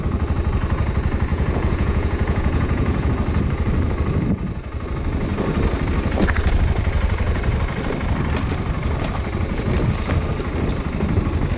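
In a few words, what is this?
wind noise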